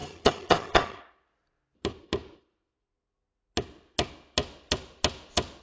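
Small hammer driving 1-inch steel pins through a plywood panel into the wooden frame of a beehive roof: a quick run of about four sharp blows, two more, a pause of about a second, then a steady run of about seven blows.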